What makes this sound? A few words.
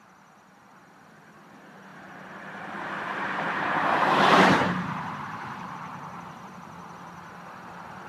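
freight train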